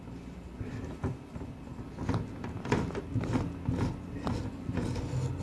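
A hand-held grout tool scraping and tapping over stained-glass mosaic pieces as grout is pressed into the gaps: irregular clicks and scrapes, starting about half a second in and growing busier.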